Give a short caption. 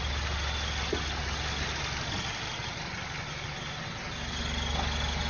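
Mazda 6 (GG) engine idling with a steady high-pitched whistle above the engine note. The owner traces the whistle to the exhaust manifold side and does not know its cause.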